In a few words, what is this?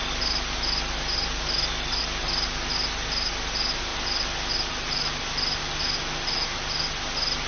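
cricket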